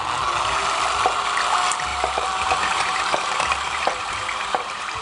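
Electric hand mixer running steadily, its beaters whisking a thin milk-and-egg mixture in a glass bowl with a churning, liquid sound and occasional light ticks. It runs for about five seconds, then cuts off.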